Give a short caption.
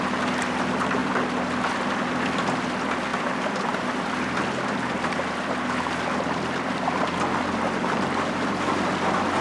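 Motorboat engine running at a steady speed, with water rushing past the hull and wind noise on top.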